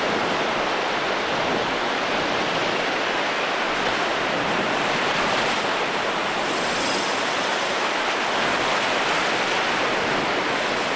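Ocean surf breaking on the reef and washing up the sand, a steady wash of noise.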